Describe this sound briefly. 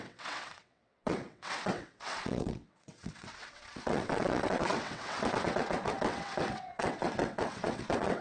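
Fireworks display.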